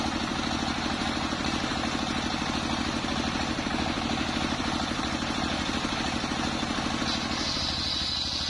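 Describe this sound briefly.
Single-cylinder diesel engine running steadily under load, driving a circular saw blade that rips lengthwise through a long waru log.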